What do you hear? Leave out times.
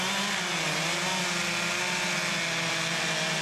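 Several two-stroke chainsaws running at once as they carve wood, each revving up and down on its own so that their pitches rise and fall against one another, over a steady low hum.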